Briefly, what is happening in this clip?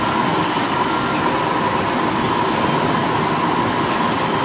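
Several stationary steam engines running together, giving a steady mechanical running noise with a constant high hum and hiss.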